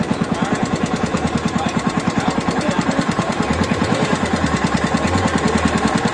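Small engine idling nearby with a rapid, even putter of about ten beats a second.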